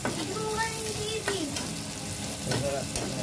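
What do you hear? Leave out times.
Minced garlic and onion sizzling in hot oil in a wok, with a spatula scraping and tapping against the pan as it is stirred.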